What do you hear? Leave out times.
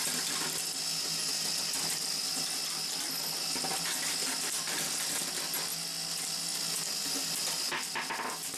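Meccano marble machine running: a steady, dense metallic clatter of the motor-driven shafts and linkages, with glass marbles clicking against the steel strips and each other, over a steady low hum.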